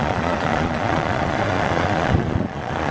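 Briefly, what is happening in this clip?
Diesel semi tractor-trailer moving slowly.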